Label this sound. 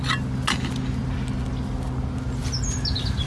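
bird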